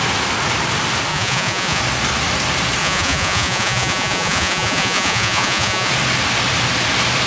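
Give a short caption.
Steady rain falling, an even unbroken hiss with no let-up.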